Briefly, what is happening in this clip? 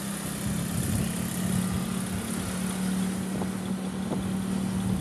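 Small motorcycle engine running at a steady low speed, its hum easing off briefly a few times, over road and wind noise.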